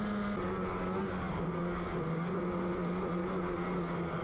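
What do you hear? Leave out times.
Snowmobile engine running at high, fairly steady revs while riding.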